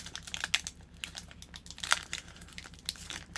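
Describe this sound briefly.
Foil wrapper of an Upper Deck Tim Hortons Team Canada hockey card pack crinkling and tearing as it is pulled open by hand, in irregular crackles.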